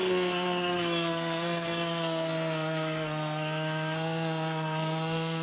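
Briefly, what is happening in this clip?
Stock Husqvarna 395xp two-stroke chainsaw at full throttle.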